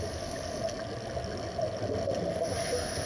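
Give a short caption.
Scuba regulator exhalation bubbles heard underwater.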